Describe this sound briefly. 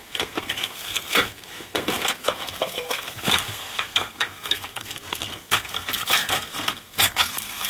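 Thin metal panels of a folding wood-burning camp stove clinking and rattling as they are slotted together.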